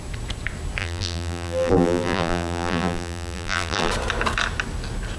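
Handling sounds of an electric hand drill as a 1/4-inch bit is fitted and its chuck is tightened: scattered light clicks, a knock about one and a half seconds in, and a quick run of clicks and rattles about a second later. The drill is not running.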